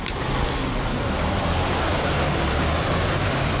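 Street traffic: a motor vehicle passing close by, a loud rush of engine and tyre noise that builds over the first couple of seconds and holds.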